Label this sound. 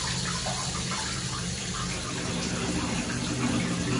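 water tap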